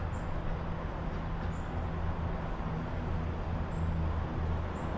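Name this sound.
dog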